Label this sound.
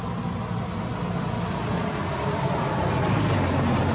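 traffic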